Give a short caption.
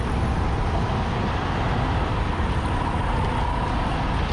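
Motorcycle riding along a street: its engine running steadily under a low rumble of wind on the microphone, with surrounding road traffic.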